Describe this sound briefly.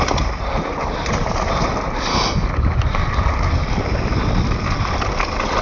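Mountain bike riding down a dirt singletrack: tyres rolling over dirt and rock, with scattered clatters of the bike over bumps. Wind rumbles steadily on the helmet camera's microphone.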